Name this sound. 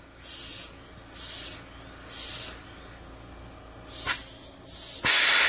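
bulb pump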